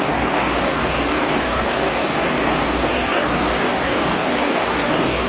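Steady rush of a shallow creek running over rocks.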